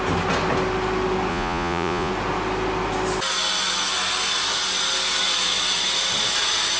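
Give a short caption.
A power tool running steadily.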